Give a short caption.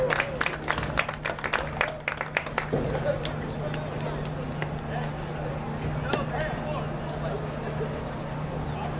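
Spectators' voices and shouts at a rugby match.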